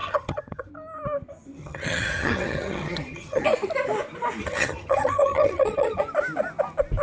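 Girls giggling and laughing, building into a quick run of short repeated laughs in the second half.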